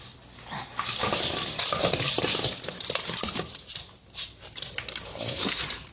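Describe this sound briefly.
A small dog playing with a rubber puffer-fish ball toy.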